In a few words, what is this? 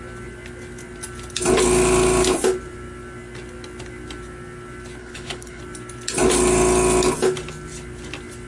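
desoldering gun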